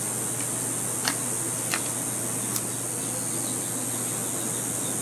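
Steady early-morning outdoor ambience: a continuous high-pitched hiss with a low steady hum beneath it and a few faint ticks.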